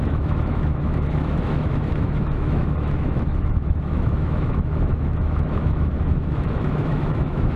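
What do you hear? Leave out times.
Motorcycle engine running at a steady cruise, its low hum under a constant rush of wind and road noise while riding on a wet highway.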